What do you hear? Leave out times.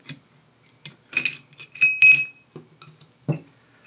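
Steel gears, shaft and a hand tool from a milling machine head clinking and knocking together as they are handled: a string of sharp metallic clinks, several ringing briefly.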